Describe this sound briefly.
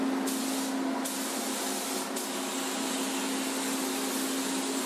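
Compressed-air paint spray gun (gravity-feed) hissing, cut by many short breaks as the trigger is let off between passes, over a steady droning hum.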